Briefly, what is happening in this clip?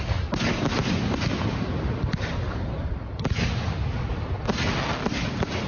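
Fireworks display: aerial shells going off with sharp bangs and crackling.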